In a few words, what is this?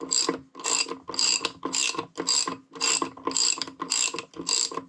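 ratchet wrench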